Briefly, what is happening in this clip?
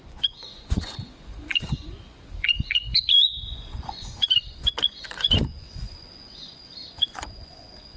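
Black-crested bulbul (kutilang emas) calling.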